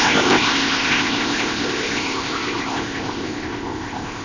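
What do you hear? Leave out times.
Toilet flushing: a short click.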